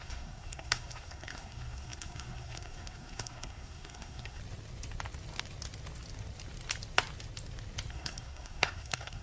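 Wood fire crackling in a fireplace: scattered sharp pops over a low steady rumble, with the loudest pops about six and a half and eight and a half seconds in.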